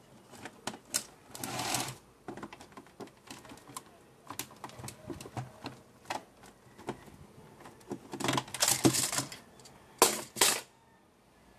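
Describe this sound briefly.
Screwdriver working screws out of a robot vacuum's plastic chassis: scattered small clicks and ticks.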